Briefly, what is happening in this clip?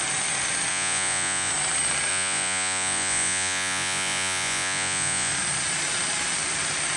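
Electric rotary car polisher running steadily with a high motor whine as it buffs a painted door panel.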